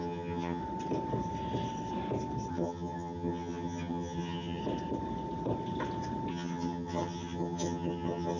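Dry-erase marker writing on a whiteboard: short, irregular taps and strokes as the numbers of an equation are written out. A faint, steady high tone runs underneath.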